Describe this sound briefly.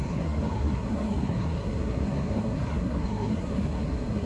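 Steady low rumble of a Boeing 737-800 cabin on the ground, its CFM56-7B engines running at idle, with a faint steady whine over it.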